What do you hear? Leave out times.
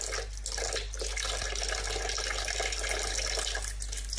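Kitchen faucet running in a thin stream that splashes into the sink, while a cat paws at the falling water. A low steady hum sits underneath.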